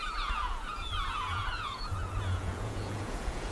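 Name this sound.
birds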